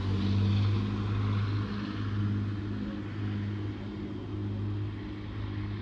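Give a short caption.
Renfe Class 592 diesel multiple unit moving away, its diesel engines running with a low steady hum that slowly fades as the train recedes.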